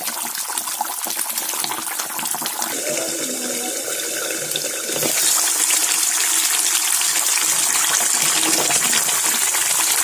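Fish curry boiling hard in a kadai over a high gas flame: steady bubbling and spitting, growing louder and hissier about halfway through. The gravy is being reduced to half.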